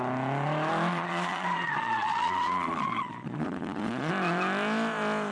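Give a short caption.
Classic Lada saloon four-cylinder engines revving hard, the pitch climbing and dropping again and again under throttle and gear changes.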